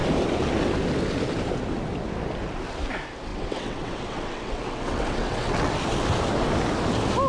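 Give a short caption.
Surf breaking and washing over jetty rocks, with wind rumbling on the microphone.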